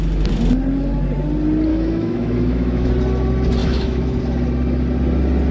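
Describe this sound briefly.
Diesel bus heard from inside the passenger saloon, idling with a low hum.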